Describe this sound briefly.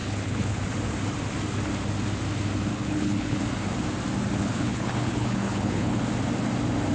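Motorboat engine running with a steady low hum, over rushing water and wind on the microphone.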